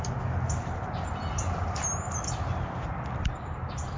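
Outdoor ambience: short, high bird chirps and calls over a steady low hum, with one sharp click about three and a half seconds in.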